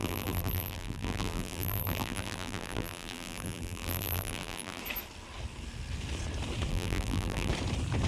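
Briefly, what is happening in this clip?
Wind buffeting an action-camera microphone as a mountain bike rides fast down a dirt trail, with the tyres rumbling over the ground and the frame and parts rattling and knocking over bumps and jumps.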